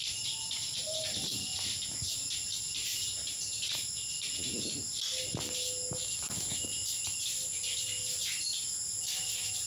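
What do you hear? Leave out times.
Puppies scratching, pawing and tugging at a bristly plastic floor mat: scattered small clicks and rustles.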